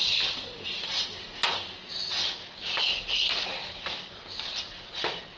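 Kickboxing sparring: kicks and punches slapping on bodies and gloves at irregular intervals, the loudest strike about one and a half seconds in, between short hissing sounds.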